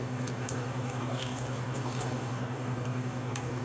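Close-up chewing of a bite of pepperoni pizza: faint wet mouth sounds and a few soft clicks, with one sharper click about three and a half seconds in, over a steady low hum.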